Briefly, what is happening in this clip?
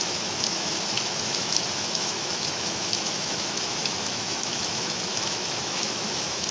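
Heavy rain falling steadily, with many close drops ticking sharply through the hiss. No thunder is heard.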